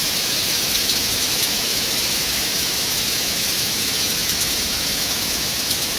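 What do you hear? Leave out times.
Rain falling steadily, a constant even hiss with scattered sharper ticks of drops striking nearby.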